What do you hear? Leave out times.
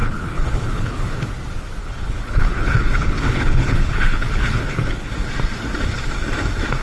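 Snowboard sliding and carving over firm, chopped-up snow: the base and edges scrape and hiss, swelling and easing unevenly over bumps, with wind buffeting the microphone.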